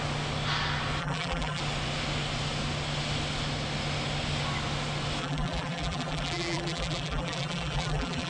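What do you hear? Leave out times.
Robot welding cell running: a steady machine hum over loud factory noise.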